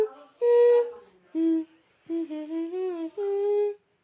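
A person humming a slow tune in about five held notes with short breaths between them.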